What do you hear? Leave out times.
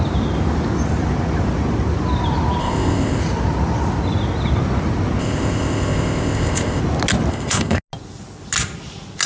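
Fingers poking and pressing slime, giving an irregular string of sharp, sticky pops and clicks.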